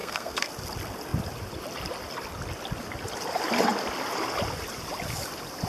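Water rushing and splashing along the hull of a sea kayak under sail through choppy water, with wind buffeting the microphone in gusts. A louder wash of water comes about three and a half seconds in.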